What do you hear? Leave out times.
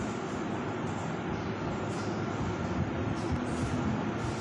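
Steady background noise, an even rush with no clear rhythm or tone, running at a moderate level throughout.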